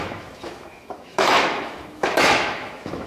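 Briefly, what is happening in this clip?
A long run of sharp knocks or claps, each ringing out in a large hall.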